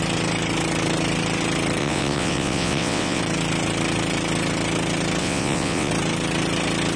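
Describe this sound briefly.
A motorized outrigger boat's engine running steadily at speed, loud and even throughout, with the rush of water and spray along the hull.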